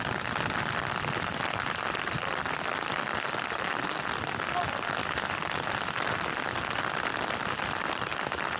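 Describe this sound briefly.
Steady rain with a dense patter of drops and no let-up.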